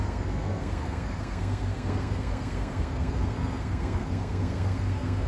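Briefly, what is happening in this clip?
Steady low hum of a river boat's engine under a continuous rushing of wind and water, heard on board while the boat is under way.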